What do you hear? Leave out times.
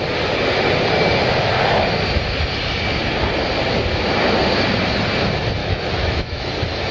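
Jet airliner engines running.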